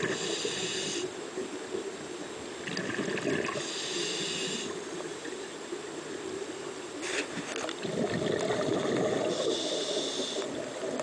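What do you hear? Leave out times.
A scuba diver breathing through a regulator underwater.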